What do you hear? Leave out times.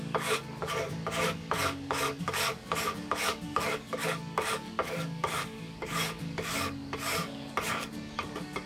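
Hand card scraper, bowed between the thumbs so its burr cuts, being pushed along a wooden cane shaft.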